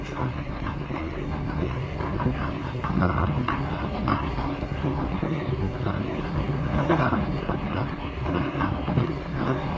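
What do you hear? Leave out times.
Train running along the track at speed: a steady rumble of wheels on rail with frequent short clicks and rattles.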